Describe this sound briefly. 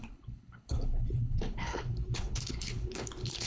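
A foil trading-card pack (Panini Hoops Premium Stock) torn open by hand.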